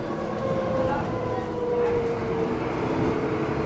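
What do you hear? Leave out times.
Cabin sound inside an Alexander Dennis Enviro400 double-decker bus on the move: the engine and drivetrain run under a steady rumble of road noise, with whines that rise, hold and fall in pitch as the bus speeds up and slows down.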